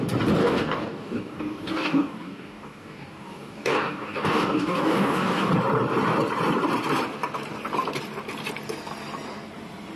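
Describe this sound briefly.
Sany excavator at work on blasted rock: its diesel engine runs steadily under load while the bucket grinds into the rock pile and dumps rock into a steel dump-truck body with loud clattering crashes, several times over.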